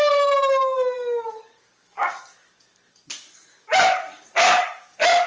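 Border Collie–Labrador mix puppy howling: one long howl that slides down in pitch, then short barking calls, the last three loud and about two-thirds of a second apart.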